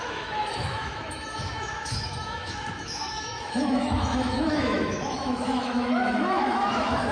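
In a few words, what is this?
basketball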